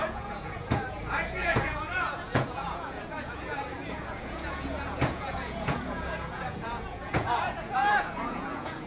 Lane, Section, Sānhé Rd, New Taipei City - Traditional markets